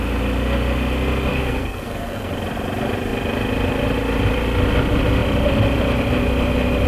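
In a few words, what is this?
motorcycle engine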